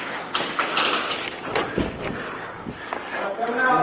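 Indistinct, unintelligible voices of players with scattered, irregular clicks and knocks from movement and gear.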